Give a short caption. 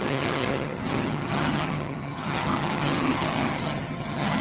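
Bounty Hunter monster truck's engine revving hard again and again.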